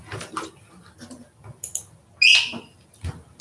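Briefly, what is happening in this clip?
Scattered light clicks from computer keyboard and mouse use.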